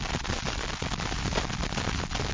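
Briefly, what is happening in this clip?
Loud, steady static noise with a fine crackle, at near full volume and with no voice audible through it: the recording's sound track is corrupted, a fault in the screencast's audio capture.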